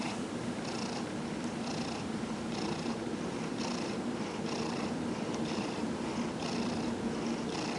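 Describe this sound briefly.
Domestic cat purring steadily.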